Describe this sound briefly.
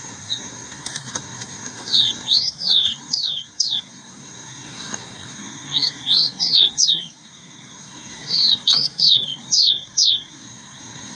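Rufous-collared sparrow (tico-tico) singing.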